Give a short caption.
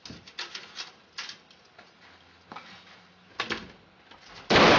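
A door being worked: a scatter of sharp clicks and knocks over faint room noise.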